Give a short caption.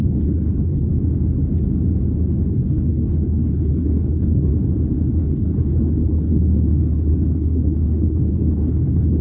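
Jet engines of a Boeing 737 at takeoff thrust as the airliner lifts off and climbs, heard inside the cabin: a loud, steady, low rumble.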